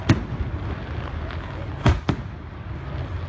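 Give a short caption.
Aerial firework shells bursting overhead.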